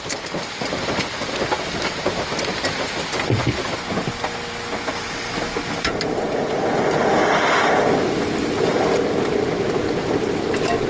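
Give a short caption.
Steady rain on the car roof, with small metallic clicks as a folding cassette-gas stove, an Iwatani Junior Compact Burner, is unfolded and fitted to its canister.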